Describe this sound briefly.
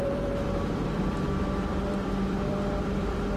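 Inside a 2006 New Flyer C40LFR transit bus powered by a Cummins Westport ISL-G natural-gas engine, the engine and drivetrain run steadily under road noise.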